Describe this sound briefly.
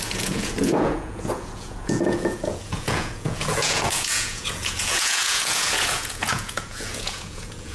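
Kitchen handling noises: plastic bag and meat packaging rustling and crinkling, with scattered sharp knocks and clinks of a ceramic bowl and of raw pork chops being set down on a wooden cutting board.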